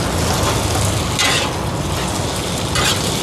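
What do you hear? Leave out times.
Bột chiên (rice-flour cake with egg) frying in oil on a flat pan: a steady sizzle, broken by four short scrapes of a metal spatula against the pan.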